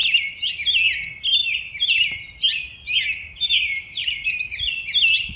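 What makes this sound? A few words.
birds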